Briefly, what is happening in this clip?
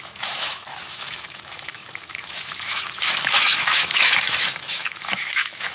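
Foley gore 'gush': wet chamois cloths and a small silicone ball squeezed in the hands for squishing, dripping blood and ooze, with a wheezy squelch.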